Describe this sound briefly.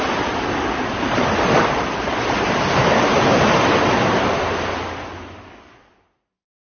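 Surf and wind.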